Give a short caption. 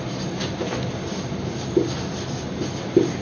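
Marker pen writing on a whiteboard: a few short, faint squeaks as the letters go on, over a low steady room hum.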